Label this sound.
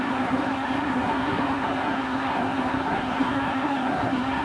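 electric kettle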